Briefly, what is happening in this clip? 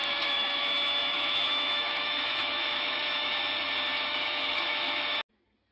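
Countertop jug blender running at speed, chopping marinade ingredients. Its motor is loud and steady, just reaching speed as it begins.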